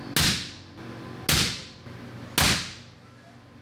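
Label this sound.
rifle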